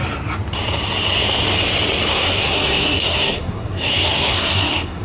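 Aerosol can of chocolate whipped cream spraying: a long hiss of about three seconds, a short break, then a second shorter hiss of about a second.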